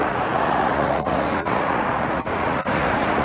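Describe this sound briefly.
Steady road traffic noise from cars passing on a street, slowly swelling.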